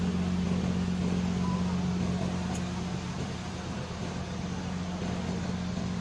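Heavy cargo truck's diesel engine running at low, steady revs as the truck rolls slowly off the ferry, a deep even hum that eases a little about three seconds in.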